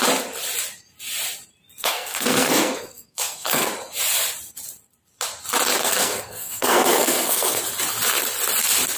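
Clear plastic parcel wrapping crinkling and rustling as it is pulled open by hand, in bursts with short pauses, more continuous in the last few seconds.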